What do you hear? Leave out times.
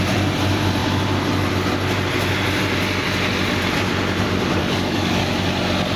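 Mahindra Arjun 605 DI tractor's four-cylinder diesel engine running steadily under load, driving a rear-mounted PTO banana mulcher. The mulcher's rotor churns through banana stalks and soil, giving a steady rushing clatter over the engine's low hum.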